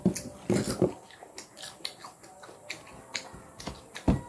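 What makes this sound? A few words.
chewing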